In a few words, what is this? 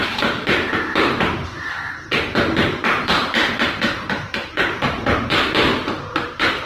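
hand cultivator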